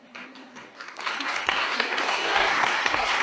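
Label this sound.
audience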